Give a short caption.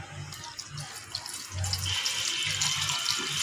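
Gasoline pouring from a plastic container through a funnel into a Kawasaki Fury motorcycle's empty fuel tank.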